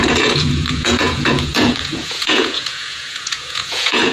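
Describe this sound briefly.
Perforated steel ladle stirring and scraping diced steamed rice dumplings in a clay pot, a string of irregular scrapes, about eight, over a faint sizzle of the tempering cooking on low heat.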